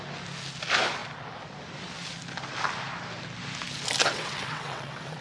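Hands crumbling and dropping a dry, gravelly concrete mix in a plastic basin: a constant gritty rustle with louder crunchy pours of falling grit about half a second in and again past the middle, over a faint low steady hum.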